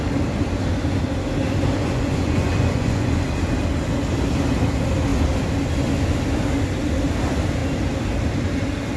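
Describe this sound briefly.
Autorack freight train rolling past, its cars' wheels on the rails making a steady rumble with a constant droning tone.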